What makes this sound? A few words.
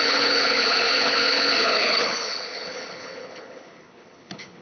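milling machine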